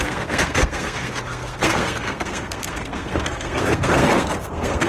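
Tent fabric rustling and crinkling in irregular bursts as it is folded and rolled up by hand.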